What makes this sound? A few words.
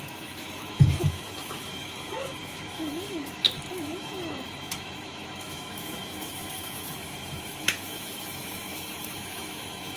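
water tap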